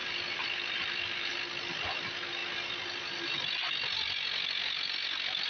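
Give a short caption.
Diesel engines of earth-moving machines, a backhoe loader and a tracked excavator, running steadily.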